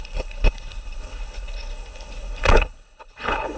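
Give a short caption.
Underwater recording.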